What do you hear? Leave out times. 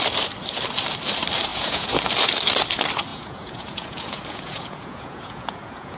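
Dry leaf litter and twigs crackling and rustling under a hand as a mushroom is grasped and pulled from the forest floor.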